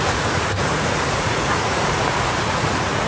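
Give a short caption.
Steady rush of falling water from a wide river waterfall.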